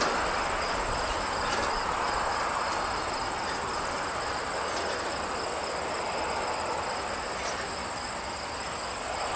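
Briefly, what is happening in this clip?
Insects chirping in a steady, high, finely pulsing trill, over a soft rushing noise that swells and fades.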